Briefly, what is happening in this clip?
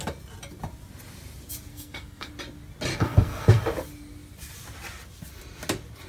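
Handling noise: scattered taps and knocks of things being moved and set down close to the microphone while the camera is adjusted.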